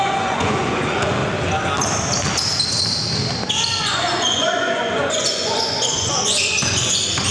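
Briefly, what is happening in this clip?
Live game sound of indoor basketball: a ball bouncing on a hardwood gym floor as players dribble, with players' voices calling out.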